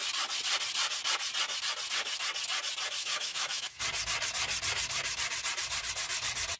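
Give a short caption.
Hand sanding of a forged steel kunai blade: abrasive paper rubbed along the steel in fast back-and-forth strokes.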